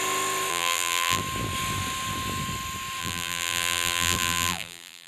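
Flynova Pro flying spinner ball's propeller motor running with a steady high whine and a rough low rumble, then winding down in pitch and stopping about four and a half seconds in as it is switched off.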